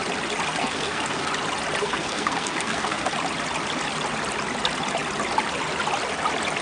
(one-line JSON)
{"title": "Bubbling streams amongst granite rocks, Baie-des-Rochers, QC, Canada - Bubbling streams amongst granite rocks", "date": "2021-10-25 13:22:00", "description": "The small river that meets the St Lawrence at the Baie des Rochers. Two mics suspended just above the water surface were moved slowly to bring out the infinite number of different ripples and eddies present.", "latitude": "47.95", "longitude": "-69.81", "altitude": "15", "timezone": "America/Toronto"}